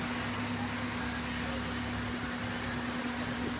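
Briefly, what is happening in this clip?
Fire truck engine running steadily at the scene, a constant drone with a steady low hum.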